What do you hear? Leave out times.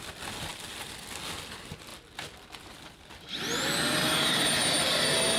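DEENKEE cordless stick vacuum's handheld motor unit switched on briefly.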